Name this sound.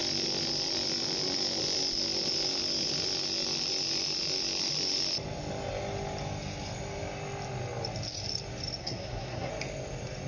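bench motor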